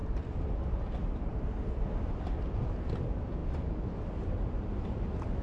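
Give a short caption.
Inline skate wheels rolling steadily over pavement at speed, with wind rumbling on the microphone and city traffic around, and a few sharp clicks as the wheels cross cracks.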